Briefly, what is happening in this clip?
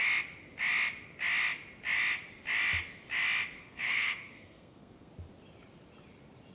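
Spotted nutcracker calling.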